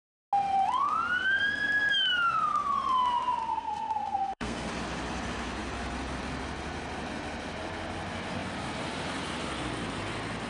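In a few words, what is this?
siren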